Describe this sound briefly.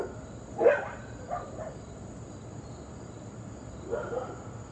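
Crickets chirring steadily in a high, even evening chorus.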